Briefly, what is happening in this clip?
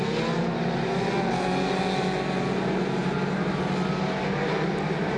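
Several banger racing cars' engines revving together, their pitches rising and falling as the pack jostles round the shale oval, with a few brief sharp clicks among them.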